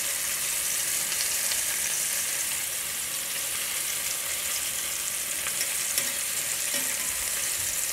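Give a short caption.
Flour-dusted meatballs frying in a pan.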